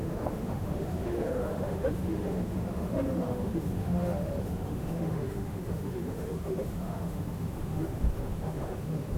Dimanche à Vions près de la salle polyvalente lors de l'évènement code source proposé par bipolar. Quelques criquets dans l'herbe, les visiteurs et participants .
France métropolitaine, France, 18 September 2022, 14:50